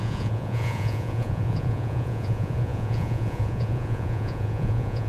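Steady low cabin hum inside a Waymo Chrysler Pacifica Hybrid minivan, with faint, evenly spaced ticks about three every two seconds.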